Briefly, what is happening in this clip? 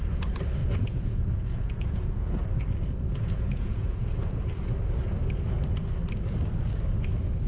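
Wind buffeting a GoPro 10's microphone while riding a bike, a steady heavy low rumble.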